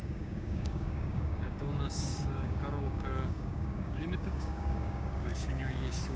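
Inside the cabin of a moving 1992 Toyota Corolla with a 2C four-cylinder diesel engine and five-speed manual: a steady low rumble of engine and road noise while cruising. A short hiss comes about two seconds in.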